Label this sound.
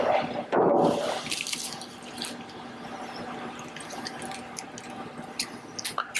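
syringe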